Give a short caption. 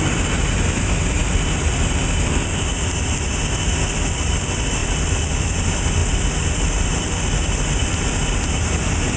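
Heald Model 576 gap bed internal grinder running: a steady, unchanging mechanical noise.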